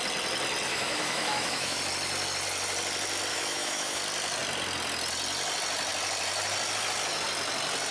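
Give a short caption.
Long-shaft outboard engine of a steel river boat running steadily at high power, its propeller shaft driving the boat against the current.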